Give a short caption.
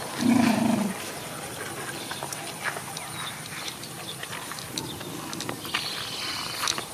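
Animal calls.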